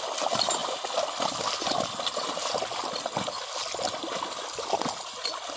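Wet mud and water sloshing and squelching as two bullocks drag a wooden leveling board through a puddled paddy field, their hooves splashing in the mud. It is a continuous wet sloshing with many small splats throughout.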